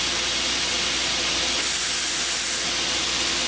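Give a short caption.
Aslan US1-420 17-inch aluminium upcut saw running.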